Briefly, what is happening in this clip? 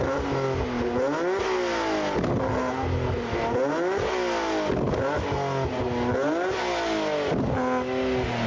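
Infiniti G37's 3.7-litre V6 free-revving while parked.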